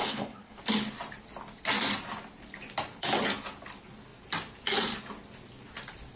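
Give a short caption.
A spoon mixing chicken pieces through a wet yogurt and herb-paste marinade in a stainless steel bowl.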